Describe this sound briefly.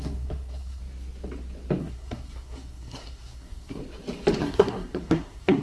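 Irregular knocks and clunks of a plastic coolant reservoir being pushed and worked down into its place in a car's engine bay, over a steady low hum.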